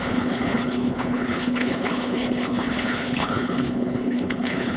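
Wire whisk stirring thick stew in a stainless steel pot, with faint scrapes and light clicks of the wires against the pot as roux is whisked in to thicken it. A steady low hum runs underneath.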